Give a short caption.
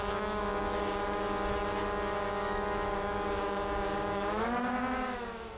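DJI Mavic 2 Zoom quadcopter's motors and propellers spinning up for takeoff: a steady multi-tone buzzing whine that rises in pitch as it lifts off.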